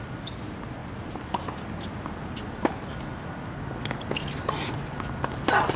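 Tennis rally on a hard court: sharp pops of the ball off racket strings and bounces on the court, with a few shoe scuffs, the loudest about 3 s in and just before 6 s. A steady low hum runs underneath.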